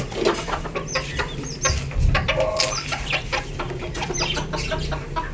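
Bantam chickens clucking softly while pecking at maggots on concrete, their beaks tapping against the ground in many quick sharp clicks.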